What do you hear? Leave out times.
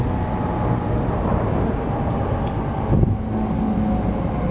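Running noise inside an E231 series commuter train car as it brakes into a station, with the VVVF traction motor whine falling steadily in pitch.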